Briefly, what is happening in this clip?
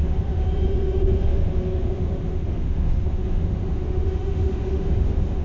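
Volvo B7RLE bus's ZF automatic gearbox and diesel engine heard from inside the saloon while driving: the gearbox whine, which is loud, climbs slowly in pitch as the bus gathers speed.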